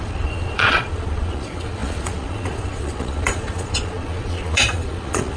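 Steel ladle clinking against a stainless steel saucepan while stirring simmering chutney: one sharp, ringing clink about half a second in, the loudest, then several lighter clinks in the second half, over a low steady hum.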